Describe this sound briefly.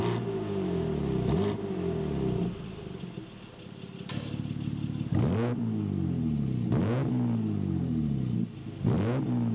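BMW M2 twin-turbo inline-six heard at its quad exhaust tips, revved in a series of quick throttle blips. Each blip is a sharp rise in pitch that falls back to idle, about eight or nine in all, with a steadier idle in between.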